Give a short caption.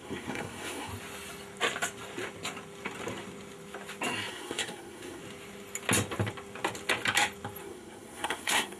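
Knocks and clunks of a Victor 16 mm sound projector being handled and set down in its case.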